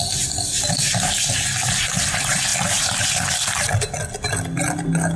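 Metal wire whisk beating egg yolks and granulated sugar in a glass bowl: rapid scraping of the wires against the glass for about four seconds, then lighter whisking, with a sharp clink near the end.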